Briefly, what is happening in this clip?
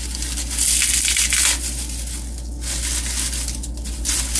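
Dried sea lettuce (green laver) being torn and crumpled by hand in a frying pan.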